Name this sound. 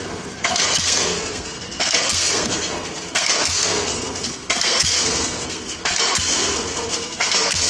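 pile driver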